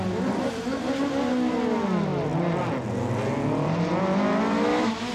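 Ford Escort Mk2 rally car engine revving hard under acceleration. The note climbs, drops sharply around two and a half seconds in at a gear change or lift, then climbs again.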